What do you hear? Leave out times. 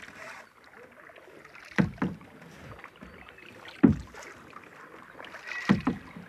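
Kayak paddling.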